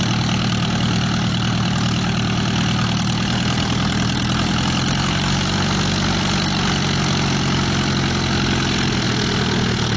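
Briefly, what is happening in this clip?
Klemm 35D's propeller engine running steadily at low power, a throbbing idle as the vintage monoplane taxis on grass.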